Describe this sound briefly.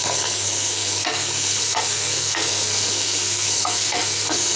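Chopped onion sizzling steadily in hot butter in a nonstick frying pan.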